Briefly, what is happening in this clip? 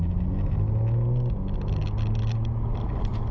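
Porsche 911 GTS flat-six engine and road rumble heard from inside the cabin while driving.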